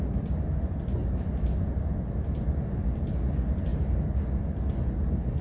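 Steady low rumbling room noise with about ten faint, sharp clicks scattered through it, computer mouse clicks as the list on screen is worked through.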